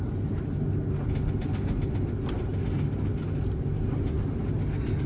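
Airbus A330-200 passenger cabin noise while the airliner taxis: a steady low engine hum and rumble, with a few faint clicks.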